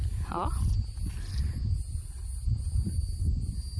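Uneven low rumble of wind buffeting a phone microphone outdoors, with a faint high buzzing that breaks off at regular intervals above it.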